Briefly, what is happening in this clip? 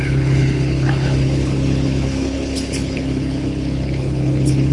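Steady low mechanical hum with even overtones, like a machine or engine running, throughout.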